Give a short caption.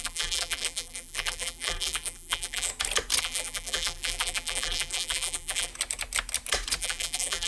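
Fast typing on a Copam K-450 (LogoStar KU-450) keyboard with Copam mecha-membrane switches and thin ABS double-shot keycaps: a dense, unbroken run of keystroke clacks with occasional louder strikes.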